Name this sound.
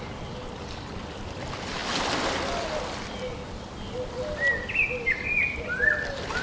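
bird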